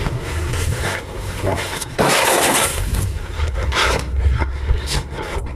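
A single sharp knock about two seconds in, over a faint low steady hum.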